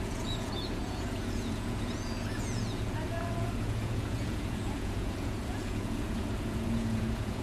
Ménagerie, le Zoo du Jardin des Plantes